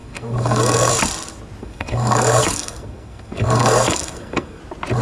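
A 1957 Singer 221 Featherweight sewing machine's motor, its belt off, spinning free in four short bursts. Each burst whirs up in pitch for about a second with a low hum under it, then cuts out. The motor itself works.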